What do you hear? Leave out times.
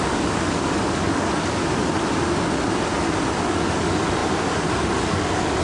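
Steady rush of river water spilling over a low weir, an even noise without breaks.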